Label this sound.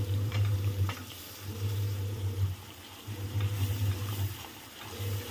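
electric cooktop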